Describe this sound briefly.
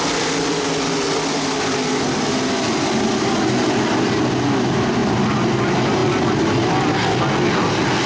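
A pack of dirt modified race cars' V8 engines running together on the track, a steady loud drone whose pitch wavers up and down as the cars circle.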